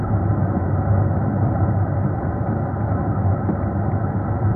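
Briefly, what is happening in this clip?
Steady drone of a moving vehicle's engine and road noise, heard on board, with a few faint ticks.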